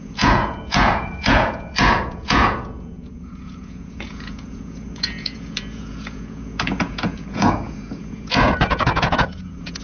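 A hand hammer strikes a manual impact driver five times, about two blows a second, to loosen the door hinge screws of a 1974 VW Super Beetle. Lighter clicks and rattles follow, with a louder cluster near the end.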